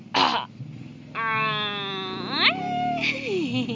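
A baby cooing: a short breathy sound, then one long high-pitched coo from about one and a half seconds in, ending with a brief rise. A shorter call follows that slides down in pitch near the end.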